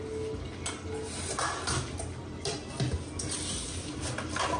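Metal spoon and steel spice box clinking against an aluminium cooking pot while spices are added to frying mutton: a scatter of short, light metallic knocks, the sharpest about one and a half seconds in.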